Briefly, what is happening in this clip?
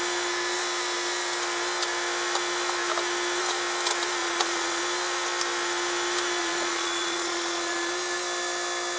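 Prentice 2124 grapple truck's diesel engine and loader hydraulics, sped up by the time-lapse into a high, steady whine. The pitch shifts up and down as the grapple lifts logs.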